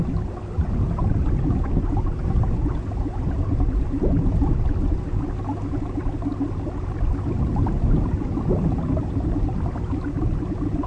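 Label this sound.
songbirds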